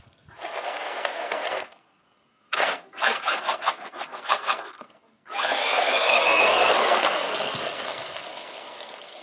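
Electric RC monster truck towing a loaded trailer over gravel: motor whine with tyres spinning and scrabbling on loose grit, first in short stop-start throttle bursts, then a long full-throttle run that fades as the truck drives away.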